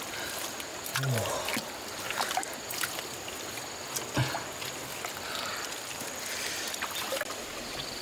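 Hands scooping and slapping wet mud and muddy water out of a hole in a stream bank: irregular wet squelches and splashes.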